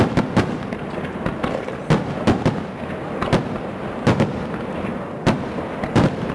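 Aerial fireworks shells bursting: a string of sharp bangs at irregular spacing, about two a second, over a continuous low rumble.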